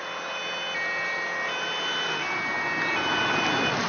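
Ambulance's two-tone siren (German 'tatü-tata' style): a high and a low tone alternate, each held under a second, growing louder as the vehicle approaches.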